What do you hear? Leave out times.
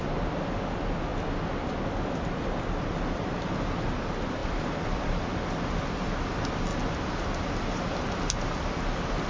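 A steady rushing noise, even and unbroken, with a few faint scattered clicks on top.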